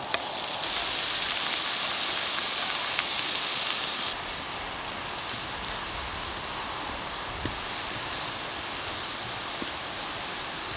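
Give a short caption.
Garlic and chanterelle mushrooms sizzling in oil in a cast iron Dutch oven over a wood fire.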